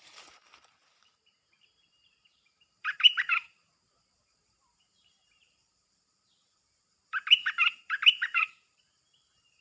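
Stripe-throated bulbul singing short, bubbly warbled phrases: one about two and a half seconds in, then two close together near the end, with a faint call at the start.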